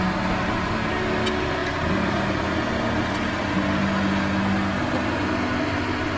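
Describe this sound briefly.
Wood-Mizer LT15 portable sawmill's engine running steadily at idle between cuts, with a few faint knocks.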